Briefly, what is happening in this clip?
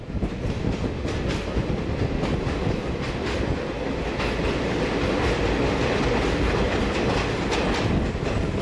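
Passenger train running through a tunnel, its wheels clattering over the rail joints in a dense, enclosed rumble.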